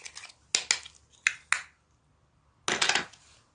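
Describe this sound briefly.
Slime mixed with eyeshadow being worked by hand: irregular sticky crackles, pops and squelches.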